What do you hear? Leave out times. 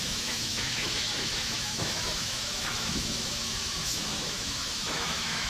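Factory floor noise.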